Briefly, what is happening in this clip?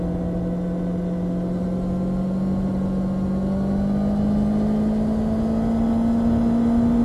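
Honda CB650R inline-four engine running on the road, holding steady revs.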